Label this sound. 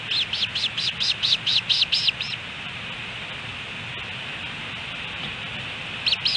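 osprey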